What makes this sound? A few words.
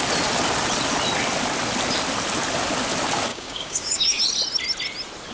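stream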